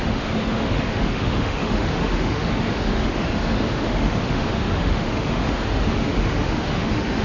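Steady, even rush of fast-flowing water.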